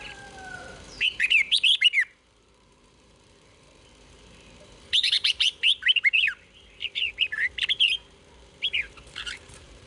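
Red-whiskered bulbul singing in the doubled-phrase 'beun' style: short bursts of quick, sweeping whistled notes. The first burst comes about a second in, and a longer run of repeated phrases follows from about four and a half seconds in. A faint, softer gliding note is heard at the very start.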